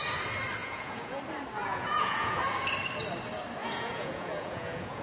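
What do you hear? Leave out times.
Live basketball game sounds in a gym: a basketball bouncing on the hardwood, short high sneaker squeaks, and players' and spectators' voices echoing in the hall.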